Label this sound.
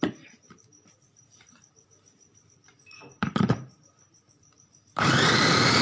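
food chopper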